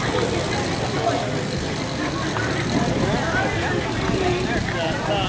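Two-man crosscut saw cutting through a squared log, the long blade drawn back and forth in steady strokes. Crowd voices and shouts run over it.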